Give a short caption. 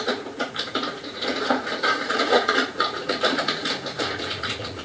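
Foil-plastic LEGO Minifigures blind-bag packets crinkling and rustling continuously as a hand rummages through the box and squeezes them, feeling for which figure is inside.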